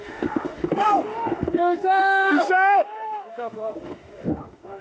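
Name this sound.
human voice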